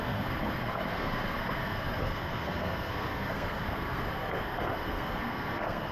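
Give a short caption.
Steady rushing outdoor noise with a low rumble.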